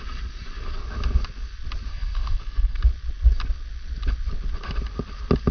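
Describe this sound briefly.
Wind rumble on an action camera's microphone, with scattered clicks, knocks and scrapes from a climber moving and handling gear.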